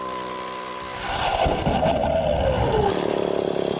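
Engine-driven ice auger drilling a hole through lake ice. It runs steadily, then grows louder about a second in as the blades bite, and its pitch sinks under the load while chipped ice and slush churn around the spiral.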